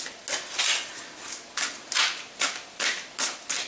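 Tarot deck being shuffled by hand: a string of sharp card snaps and slaps, about two or three a second, irregularly spaced.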